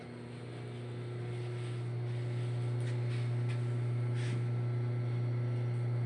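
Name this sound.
motor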